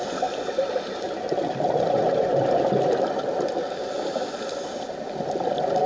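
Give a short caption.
Muffled underwater sound of scuba diving, heard through an underwater camera housing: steady bubbling and gurgling from the divers' regulator exhalations.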